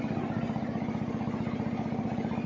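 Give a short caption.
A boat's motor running at a steady speed under way, with water rushing along the hull.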